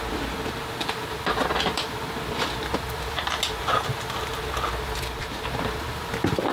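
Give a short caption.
Scattered clicks and knocks of a Yamaha YZ125 dirt bike's plastic bodywork and its bolts being handled as the shrouds and panels are taken off.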